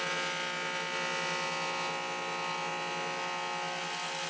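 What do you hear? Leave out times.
Old Krumrein & Katz jointer planing a wide ash board, its three-knife cutter head taking a 3 mm cut. A steady whine of the spinning cutter head under load, with the hiss of the cut.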